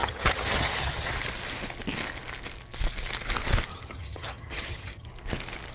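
Plastic packaging crinkling and rustling as a poly mailer is emptied and small clear plastic bags of Lego parts are handled, with a couple of sharper knocks midway.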